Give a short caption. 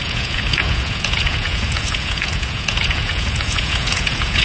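A reindeer herd running over snow: a dense, continuous crackle of many hooves.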